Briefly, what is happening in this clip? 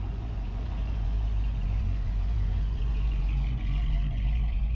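Car engines idling and cars moving slowly through the lot, a steady low hum, with people talking in the background.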